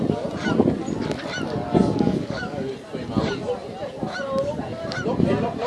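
Birds calling over and over: low rasping honks every second or two, with short rising-and-falling chirps between them.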